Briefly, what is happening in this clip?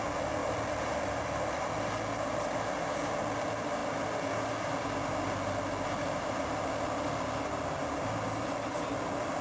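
Claas Lexion combine harvester working in wheat, threshing and unloading grain while a tractor runs alongside. A steady machinery drone with a constant whine.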